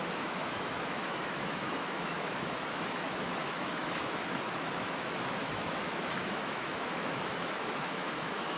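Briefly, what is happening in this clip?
Shallow river running steadily over rocks, a constant hiss of rushing water.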